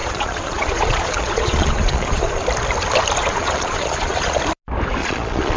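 River current rushing and splashing past close by, a steady noisy wash. It breaks off for a moment about four and a half seconds in and then resumes.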